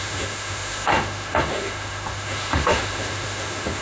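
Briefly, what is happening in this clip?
Chopped onion sizzling in oil in a non-stick frying pan while it is stirred with a wooden spoon. Now and then there is a sharp knock of the spoon against the pan.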